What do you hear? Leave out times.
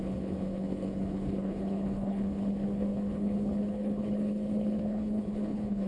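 Peugeot 106 S16's 1.6-litre 16-valve four-cylinder with a stainless Group N exhaust, heard from inside the stripped, caged cabin, running hard at high revs around a circuit.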